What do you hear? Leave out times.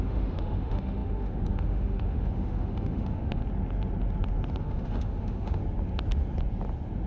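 Engine and road noise of a moving vehicle, heard from on board.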